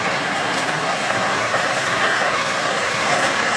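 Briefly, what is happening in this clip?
Tractor engine running as it tows the pulling sled back down the track.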